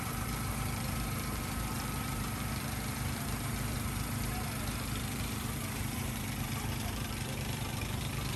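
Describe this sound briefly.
Boat engine running steadily at a constant pitch, with a steady hiss over it.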